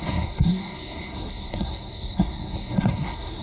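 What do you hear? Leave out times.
Hands handling a cardboard toy box and its packaging: soft rustling and a few scattered sharp clicks and taps, over a faint steady hiss.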